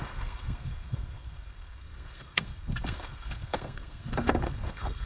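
A canoe being paddled in strong wind: wind buffets the microphone with a low rumble while water splashes and washes along the hull. Several sharp knocks sound in the middle of the stretch.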